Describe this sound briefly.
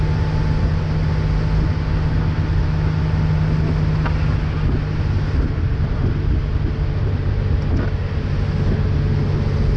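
Towing motorboat's engine running steadily at speed, with water rushing in the wake and wind on the microphone.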